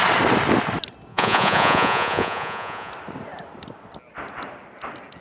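Mortars firing: a loud blast at the start and a second one about a second in, each rolling away slowly, then two fainter booms near the end.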